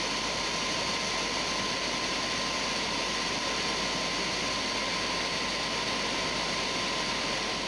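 A steady, loud rushing hiss with a thin high tone running through it, fading out near the end.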